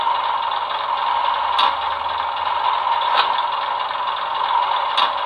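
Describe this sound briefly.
Sound decoder in a model diesel multiple unit playing a recorded first-generation DMU diesel engine idling through a small onboard speaker.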